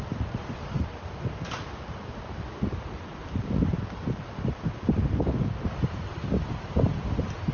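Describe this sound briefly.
Wind buffeting the microphone: uneven low rumbling gusts, with an occasional faint click.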